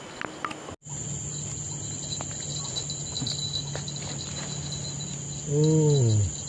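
Steady chirring of crickets or similar insects, with a few sharp clicks in the first second and a short voiced exclamation about six seconds in.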